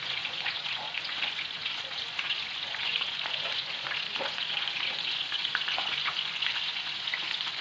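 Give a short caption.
Coated prawns frying in hot oil in a wide pan: a steady sizzle full of small crackles and pops.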